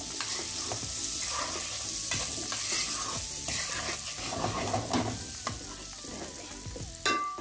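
Sliced onions and prawns sizzling in hot oil in a nonstick wok, stirred with a wooden spatula that scrapes and pushes them around the pan as the onions fry toward brown. The sizzle eases over the last few seconds, and there is one sharp knock of the spatula about seven seconds in.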